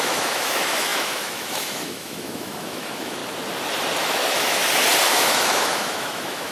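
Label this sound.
ocean waves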